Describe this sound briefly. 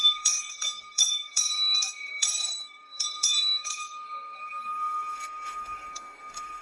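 Brass bear bell on a trailside post, rung by pulling its cord.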